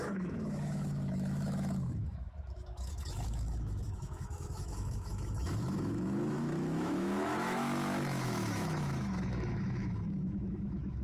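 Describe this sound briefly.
Chevrolet 396 big-block V8 in a 1964 Chevy pickup doing a burnout.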